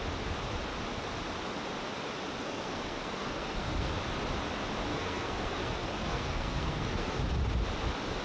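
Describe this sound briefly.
Steady rushing wash of ocean surf, with irregular low rumbles of wind buffeting the microphone.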